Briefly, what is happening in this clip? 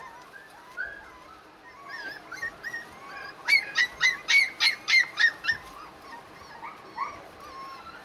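Pomeranian puppies whimpering in a long string of small, high-pitched squeaks.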